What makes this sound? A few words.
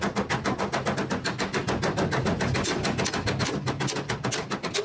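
tapping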